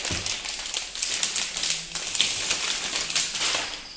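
Rustling, scraping and a run of light clicks from molded pulp cardboard packaging being handled as an AIO liquid cooler's radiator and tubes are lifted out of it.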